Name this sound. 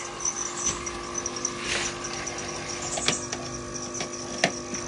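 electrical hum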